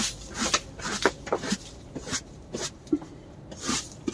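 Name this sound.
broom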